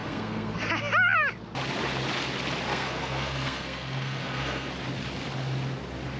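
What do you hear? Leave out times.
Twin Yamaha 300 outboards running steadily with a low drone as the boat runs under way, water rushing and spraying along the hull, with wind on the microphone.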